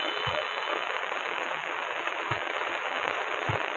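Heavy rain falling steadily, a dense even hiss of rain on the sodden ground. Three dull low thumps come through it, at about half a second, two and a half seconds and near the end.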